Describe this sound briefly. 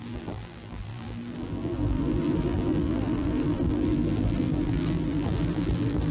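Motorboat engine running at speed, with water rushing past the hull and wind buffeting the microphone.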